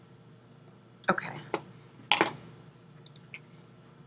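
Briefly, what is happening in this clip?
A handful of scattered, sharp computer clicks from a mouse and keyboard, over near silence.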